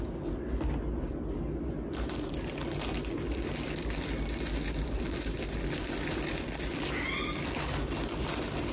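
Clothes rustling and crinkling as small garments are handled, folded and rolled into a suitcase, with a soft knock about a second in and another near the end.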